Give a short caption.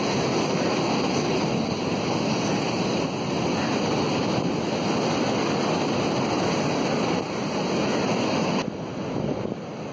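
Sea surf breaking and washing on a sandy beach, with wind buffeting the microphone.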